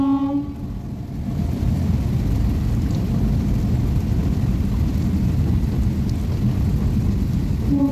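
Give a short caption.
Freight train passing in heavy rain.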